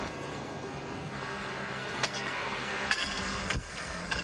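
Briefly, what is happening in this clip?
Electric tram running, a steady low hum over rolling noise.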